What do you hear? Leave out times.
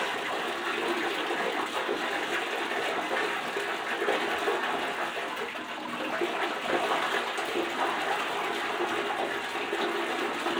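Water running steadily from a bathtub faucet into the tub.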